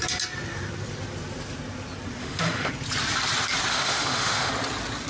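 Red, oily gravy gushing and splashing as it is poured from a steel milk can into a large pot of broth, starting about two and a half seconds in, after a knock. A low steady rumble runs underneath.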